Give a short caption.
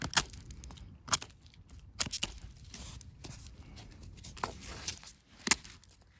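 Dry leaves and twigs rustling and crackling as they are handled on the ground.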